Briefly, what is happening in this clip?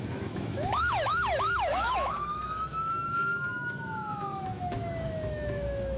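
Police motorcycle siren.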